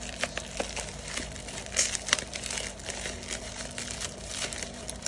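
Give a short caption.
Plastic bubble wrap crinkling and crackling as it is cut open with scissors and pulled off a phone box.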